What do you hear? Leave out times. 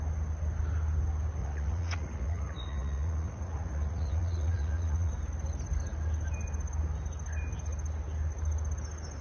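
Steady, high-pitched trilling of a cricket chorus, with a low steady rumble underneath.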